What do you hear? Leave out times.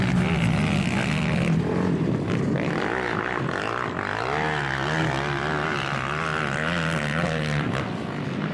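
Racing quad bikes' engines revving hard as they accelerate up and over jumps, the pitch rising and falling with the throttle.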